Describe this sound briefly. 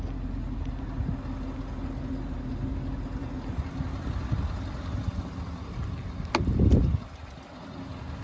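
Ford 6.7L Power Stroke V8 turbodiesel idling steadily, heard from in and around the cab.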